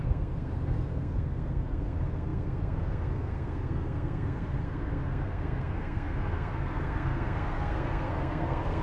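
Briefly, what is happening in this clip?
Interior running noise of a Düwag N8C-MF01 tram under way: a steady low rumble of wheels and running gear on the track.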